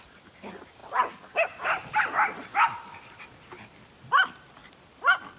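Small dog barking: a quick run of about six short, high barks, then two more spaced out near the end, the second to last the loudest.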